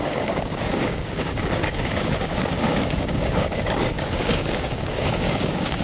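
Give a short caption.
Snowfeet mini skis scraping and hissing steadily over hard-packed, icy snow, heard close up, with a low rumble underneath.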